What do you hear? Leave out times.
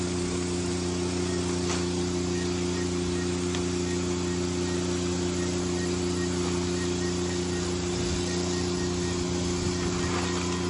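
Steady drone of a small engine running at a constant speed, with an even low hum that does not change.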